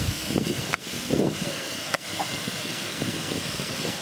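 Steady hiss of steam escaping from a Darjeeling Himalayan Railway steam locomotive standing in the shed, broken by two sharp clicks about a second apart.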